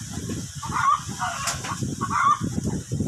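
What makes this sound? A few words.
chicken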